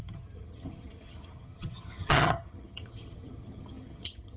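Close-miked eating and dish-handling sounds on a wooden table: a loud thud at the start, a small knock and then a loud clatter a little over two seconds in, and a click near the end, as a glass curry bowl is handled and lifted.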